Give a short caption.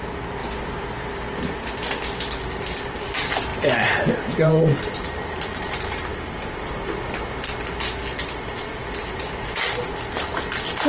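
Foil hockey-card packs being torn open and handled: crinkling wrapper foil with sharp rips and crackles at irregular moments, over a faint steady hum.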